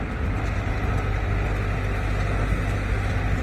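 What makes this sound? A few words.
tractor engine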